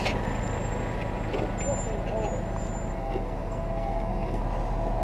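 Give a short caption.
Off-road 4x4's engine running low and steady as the vehicle crawls slowly along a rough dirt trail, heard from a camera mounted on the vehicle.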